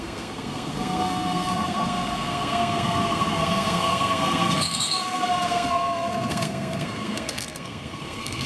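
Bombardier Talent 2 electric multiple unit pulling into a station platform and braking: its electric drive whines in two tones that slowly fall in pitch as it slows, over the rumble of wheels on the rails. A brief high squeal comes about halfway, and a run of sharp clicks near the end.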